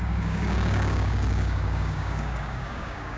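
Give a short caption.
Street traffic.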